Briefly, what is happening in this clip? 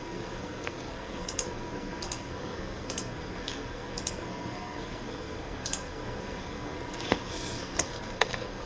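Computer mouse clicks and keyboard keystrokes.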